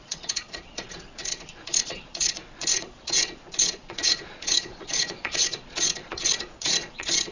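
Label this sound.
ratchet wrench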